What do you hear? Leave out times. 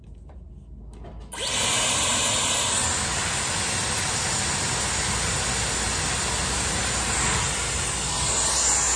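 Dyson Airwrap styler blowing air through its curling barrel while a wound section of hair sets into a curl.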